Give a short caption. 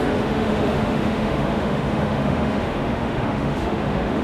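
City street noise: cars passing with tyres hissing on a wet road, mixed with indistinct voices of people outdoors.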